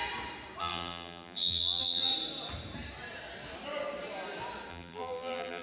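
Referee's whistle: one steady, high-pitched blast of a little over a second, starting about one and a half seconds in and the loudest sound here, over voices from players and spectators in the gym.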